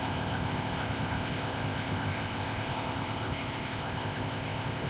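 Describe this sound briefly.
Hot-air blower of a BGA rework station running steadily, a constant whir with a low hum and a thin steady tone, blowing hot air to reflow the solder balls of BGA RAM chips onto a laptop logic board.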